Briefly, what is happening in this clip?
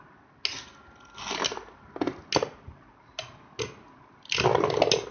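Two Beyblade spinning tops whirling in a cardboard stadium, knocking together with sharp clacks and brief scraping rattles at irregular moments.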